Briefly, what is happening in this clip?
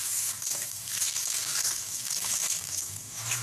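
Wet slabs of charcoal ash crushed and crumbled by hand in a tub of water: a run of soft crunches and squelches with water sloshing.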